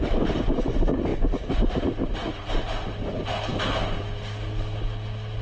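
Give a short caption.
An airsoft player's running footsteps on dirt and gravel, with gear and the worn camera jostling in quick irregular knocks.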